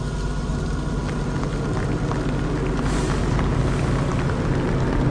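A steady low rumbling drone with a faint high tone above it and scattered faint crackles.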